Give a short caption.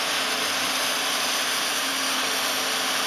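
Tracked hydraulic excavator working a house demolition: steady engine and hydraulic noise with a hum that shifts in pitch as the load changes, and a couple of sharp knocks from breaking debris.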